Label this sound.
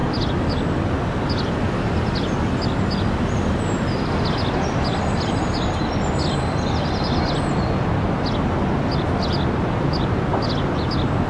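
traffic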